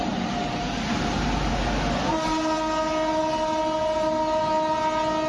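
A WAP-7 electric locomotive and its express train passing at speed on the next track, wheels rumbling on the rails. About two seconds in, its horn sounds one long, held blast.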